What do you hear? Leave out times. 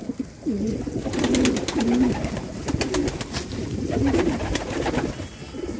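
A flock of domestic fancy pigeons cooing continuously in overlapping low warbles, broken several times by brief loud rustling bursts.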